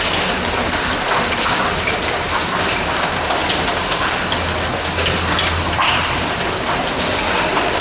Pillauer Str., Berlin, Germany - Light July Rain and Birds in Courtyard
Recorded out the window on the third floor facing into the courtyard.
The courtyard is approximately 100sqm and has a big tree in the middle.
Recorded with a Zoom H5.